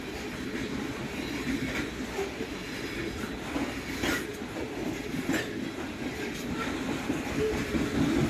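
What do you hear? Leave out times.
Loaded coal train's freight cars rolling past: a steady rumble of steel wheels on rail, with a few sharp clicks from the wheels.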